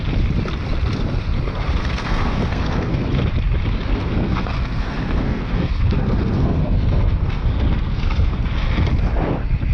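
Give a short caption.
Steady rush of wind buffeting the microphone of a mountain biker riding a trail at speed, with an uneven low rumble from the ride over the ground.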